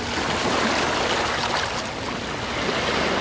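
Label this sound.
water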